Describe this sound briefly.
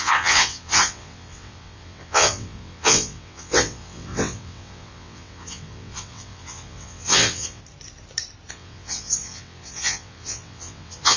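Hands squishing, stretching and pressing slime.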